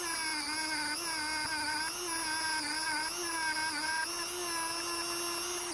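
A handheld rotary tool spinning a small wire brush against a threaded metal carburetor fitting to scrub off gunk. It makes a steady high whine that dips and wavers a little in pitch as the brush bears on the part, and it cuts off suddenly just before the end.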